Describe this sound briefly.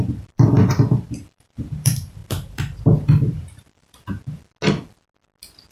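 K'nex plastic rods and connectors clicking and rattling as they are pressed and snapped together by hand, in an irregular run of clicks and short clatters.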